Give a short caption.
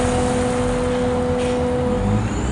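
Steady rushing noise.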